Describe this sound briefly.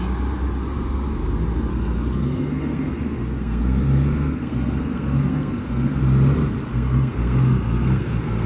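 Heavy diesel trucks running as they pass close by, their engine rumble swelling and easing.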